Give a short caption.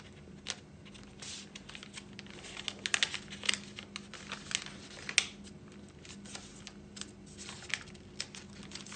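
Two-colour origami paper being folded and creased by hand: soft, irregular crinkling and rustling, with frequent sharp crackles as folds are pressed flat. A faint steady hum runs underneath.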